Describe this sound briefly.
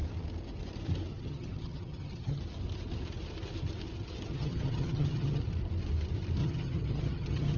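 Steady low rumble inside a car's cabin while driving in heavy rain.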